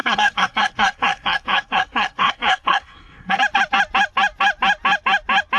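Rapid, evenly paced goose honks, about seven a second, in two long runs with a short break about three seconds in.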